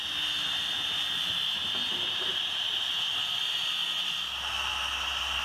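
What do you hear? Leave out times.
Corded circular saw ripping a straight cut through a large wooden sheet.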